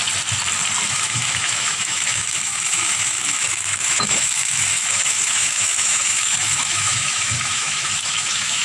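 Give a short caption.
Onions and ground spices sizzling steadily in hot oil in a steel pan, stirred with a wooden spoon: the masala being fried down (bhuna) for a chicken curry.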